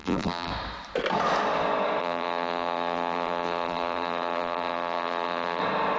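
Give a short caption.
A few metal clanks as tooling is handled and fitted onto a pipe expander's shaft.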